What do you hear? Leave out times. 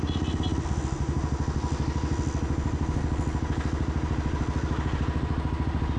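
Royal Enfield Classic 350's single-cylinder engine running steadily, with even firing pulses.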